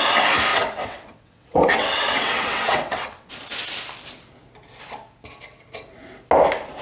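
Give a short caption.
Hand plane shaving the edges of a small wooden box, in a series of rasping strokes with pauses between. A knock starts each spell as the plane lands.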